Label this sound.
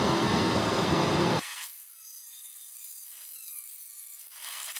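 angle grinder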